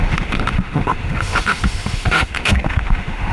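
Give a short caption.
Underwater sound from a scuba diver's camera: water rumbling and bubbling, broken by many irregular knocks and clicks of gear.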